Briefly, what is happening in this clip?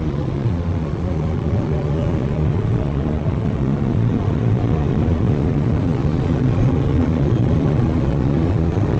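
Electric commuter train running.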